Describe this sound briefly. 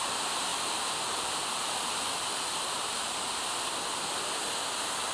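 A 55-metre waterfall roaring as it pours down a rock face: a steady, unbroken rush of water.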